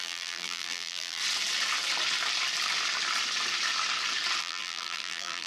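Hot oil sizzling steadily in a pan of shallow-frying minced-beef kababs, with a light click about half a second in and another near the end.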